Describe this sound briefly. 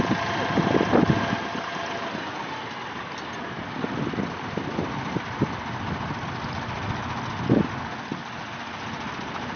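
David Brown tractor engine running steadily under load while pulling a mounted plough, with a higher steady whine that comes and goes and occasional short thumps.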